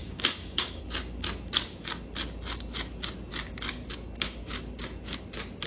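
Hand-held black pepper grinder being twisted, its grinding mechanism clicking steadily about four or five times a second as pepper falls onto the raw chicken.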